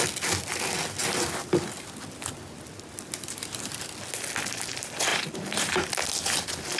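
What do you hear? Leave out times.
Clear glue slime loaded with fishbowl beads being pressed and kneaded by hand, the beads crackling and crunching in dense runs of clicks.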